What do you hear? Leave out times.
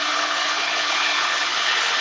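Jobsite table saw running as a board is fed through the blade.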